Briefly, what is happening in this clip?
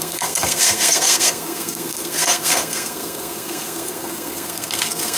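Chef's knife sawing through a crispy woven-bacon pizza crust down onto a wooden cutting board.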